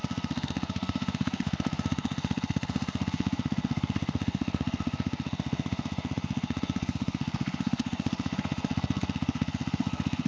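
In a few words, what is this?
quad engine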